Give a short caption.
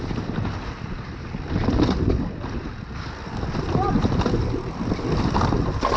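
Downhill mountain bike rattling and clattering over cobblestones and rough paving at speed, with wind rumbling on the camera's microphone.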